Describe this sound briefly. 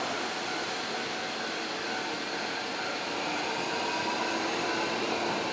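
Hankyu electric train running past along the platform.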